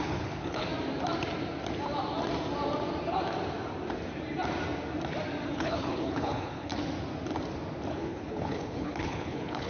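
A drill squad's feet stamping in unison on a hard tiled floor as they march, about two steps a second, over a steady murmur of crowd voices.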